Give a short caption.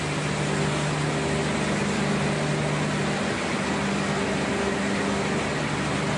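Automatic bottle-printing production line running: a steady mechanical hum over a low drone.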